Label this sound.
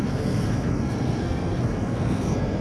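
aircraft cabin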